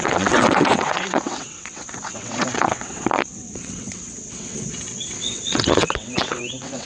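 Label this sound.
brush rustling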